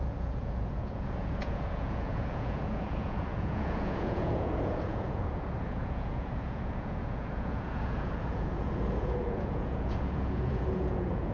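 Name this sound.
vehicle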